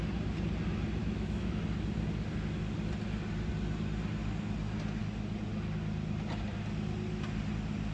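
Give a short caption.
Diesel engines of a Cat mini excavator and a dump truck running steadily with a low drone.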